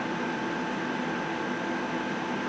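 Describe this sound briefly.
Steady machine hum and whir of the running fans and pumps around a CO2 laser engraver, with a few steady tones, holding level throughout.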